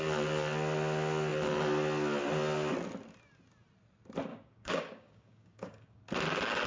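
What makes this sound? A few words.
model boat engine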